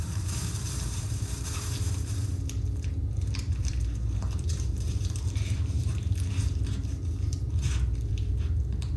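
A steady low rumble with scattered crackling and crunching sounds, which begin about two and a half seconds in.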